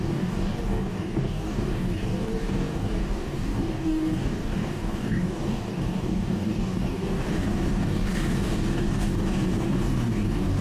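Steady rush of airflow over the canopy and fuselage, heard from inside the cockpit of a Mini Nimbus HS7 glider in flight. A faint tone slides lower in pitch during the first few seconds, and the rush grows slightly louder about two-thirds of the way in.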